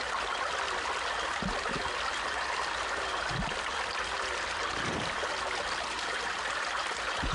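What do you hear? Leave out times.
Steady, even outdoor hiss.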